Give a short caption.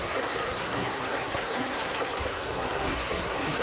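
Steady rushing and gurgling of a flowing stream.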